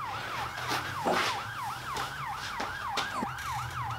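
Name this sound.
siren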